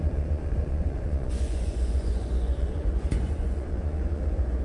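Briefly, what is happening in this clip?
Two GE ES40DC diesel-electric locomotives rolling slowly past at close range, their V12 diesel engines running with a loud, steady low rumble.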